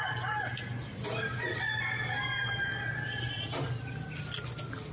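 Rooster crowing: one long call starting about a second in and lasting about three seconds, with a few short sharp clicks around it.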